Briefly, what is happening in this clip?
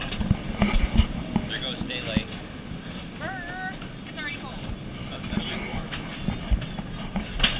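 Small mine tour train cars rolling and clattering over the rails.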